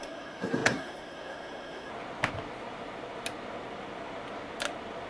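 Handling noise from a plastic audio tester box and XLR connectors: about five separate sharp clicks and knocks, the loudest about half a second in, as the plug is seated and the controls are worked, over a steady room hiss.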